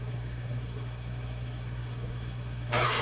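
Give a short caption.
Steady low electrical hum with a hiss of noise and no other sound, typical of a video capture with no programme signal.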